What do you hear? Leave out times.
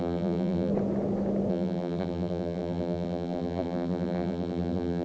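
Spinning reel cranked through a lure retrieve.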